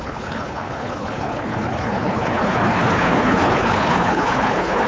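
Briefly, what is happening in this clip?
A classic diesel coach driving slowly past close by.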